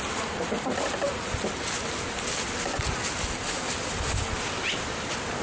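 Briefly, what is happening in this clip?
Chickens clucking faintly and intermittently.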